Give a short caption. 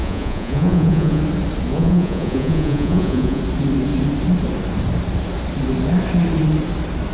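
Loud, steady rumble of wind buffeting the camcorder's microphone, with muffled voices talking underneath.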